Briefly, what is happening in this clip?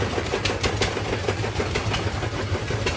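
Engine running steadily with a fast, even knocking rattle.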